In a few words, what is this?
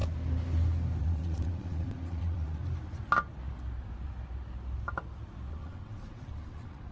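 vehicle engine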